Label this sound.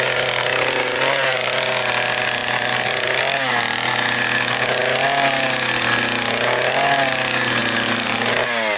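earth auger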